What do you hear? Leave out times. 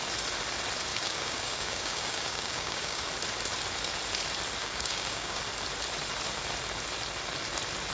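Steady rain falling on wet pavement and pattering on an umbrella overhead, an even hiss with a few sharper drop taps.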